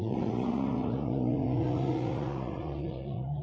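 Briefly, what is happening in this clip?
A road vehicle passing on the street.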